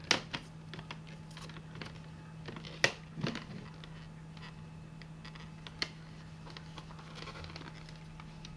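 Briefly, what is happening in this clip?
Irregular plastic clicks and knocks from handling a Mega Bloks Trigger Happy foam-dart blaster and pushing darts into its barrels.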